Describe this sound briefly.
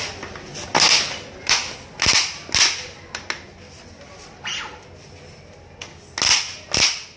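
Sharp plastic clicks and snaps from a twist-wring mop's plastic wringing mechanism as it is worked to squeeze the mop pad. They come in two irregular runs of four or five clicks each, after a brief rustle.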